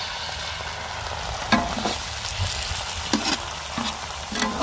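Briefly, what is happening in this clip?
Water poured into hot oil and onion-tomato masala in an iron kadai hisses up in a loud burst.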